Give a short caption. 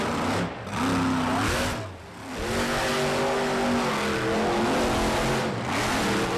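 Monster truck engines revving hard at high rpm as the trucks spin donuts, the pitch rising and falling with the throttle.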